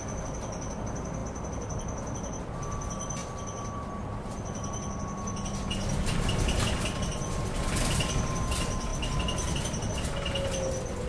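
Mercedes-Benz OC500LE CNG bus with a ZF Ecomat 6HP502 automatic transmission running along. A thin transmission whine drifts slowly down in pitch, and the noise grows loudest midway, then eases off.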